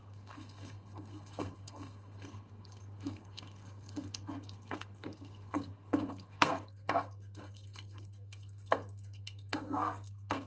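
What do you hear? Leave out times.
Wooden spoon stirring sliced onions through a thick tomato and tahini sauce in a nonstick frying pan.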